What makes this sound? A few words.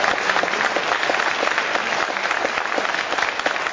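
applause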